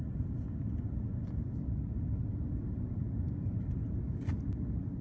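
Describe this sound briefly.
Steady low rumble of an airliner rolling along the runway, heard from inside the cabin, with faint rattles.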